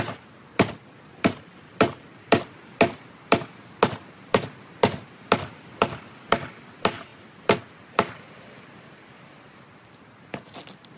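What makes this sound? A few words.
wood chopping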